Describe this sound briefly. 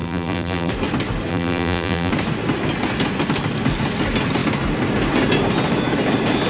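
Battery-operated toy train running on a plastic track.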